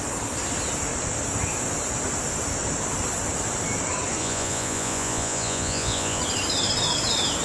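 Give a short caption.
Steady high-pitched chorus of insects such as crickets or cicadas over an even background hiss, with a few short bird calls.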